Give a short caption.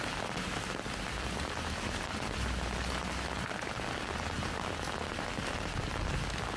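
Light rain falling steadily, with many sharp drops ticking on an umbrella overhead.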